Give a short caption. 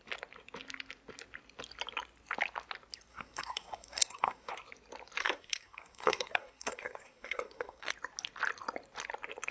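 Close-miked chewing of raw honeycomb and tapioca pearls.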